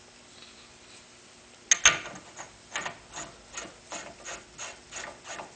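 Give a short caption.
Adjustable wrench clicking and scraping against the brass cap of a chemical pump held in a vise, as the cap is worked tight.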